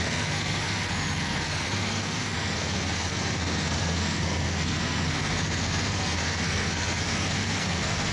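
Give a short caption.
Motorboat engines running steadily at cruising speed, under the rush of the churning wake and spray at the stern.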